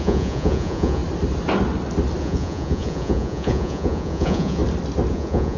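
Kobelco gyratory cone crusher crushing hard iron ore: a steady low rumble with frequent sharp knocks and clatter of rock on rock.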